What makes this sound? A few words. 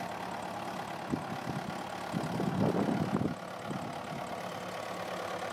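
tractor engine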